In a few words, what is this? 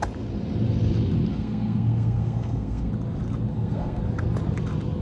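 engine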